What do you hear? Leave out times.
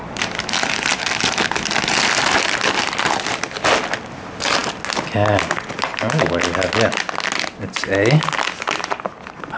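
Plastic and anti-static packaging bags crinkling and rustling as parts are handled and unwrapped.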